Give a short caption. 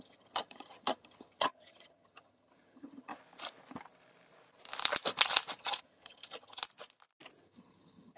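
Slime being stretched, folded and poked by hand, giving irregular bursts of sticky crackling and popping with short pauses between. Several different slimes are handled in turn, among them a fluffy white slime and a foamy pink one.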